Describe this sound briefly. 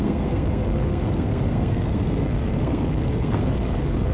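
Airliner cabin noise on approach to landing: the engines and the rushing air outside make a loud, steady, deep noise with no breaks.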